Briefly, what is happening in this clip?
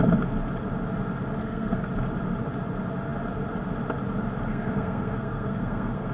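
Car engine humming steadily with tyre and road noise as the car drives along at an even speed.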